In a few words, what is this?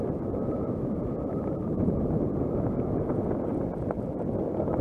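wind noise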